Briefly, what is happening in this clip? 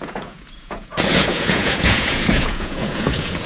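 Scattered light knocks and clicks of camping gear being handled and shifted in a car's back seat.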